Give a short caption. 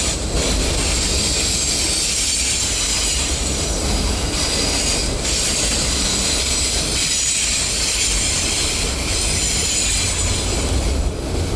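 Freight train of autorack cars rolling past at close range: a steady low rumble of steel wheels on rail, with a high-pitched wavering squeal from the wheels over it.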